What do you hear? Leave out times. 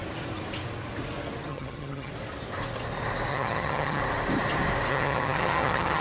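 Scania 113H truck's diesel engine heard from inside the cab.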